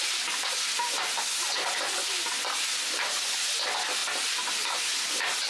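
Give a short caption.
Stir-frying in a restaurant wok: a steady loud sizzle, with a metal ladle scraping and knocking irregularly against the wok.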